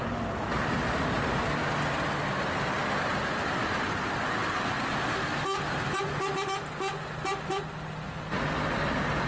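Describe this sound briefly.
Heavy show trucks running and driving slowly past.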